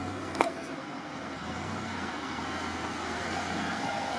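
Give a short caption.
A Mitsubishi Pajero SUV creeps through a muddy, puddled track at low engine revs, its tyres working through mud and water. It gets louder as it comes close.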